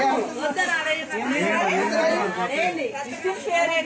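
Several people, men and women, talking over one another.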